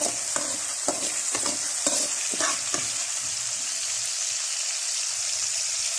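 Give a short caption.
Chopped onions and garlic sizzling in hot oil in a metal wok, being sautéed toward golden brown.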